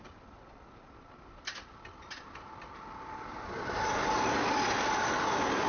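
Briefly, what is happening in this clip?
A JR West 281 series 'Haruka' limited express electric train passing close by.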